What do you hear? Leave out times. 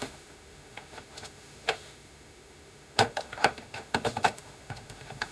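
Irregular plastic clicks, knocks and rubbing from hands working at the back panel of a Yamaha portable keyboard and plugging a cable into its rear socket.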